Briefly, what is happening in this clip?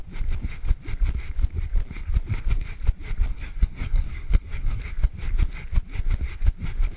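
Wind buffeting the microphone of a camera carried by a runner, a heavy rumble that swells and dips rapidly, with the runner's footfalls and handling knocks giving a quick, uneven pulse.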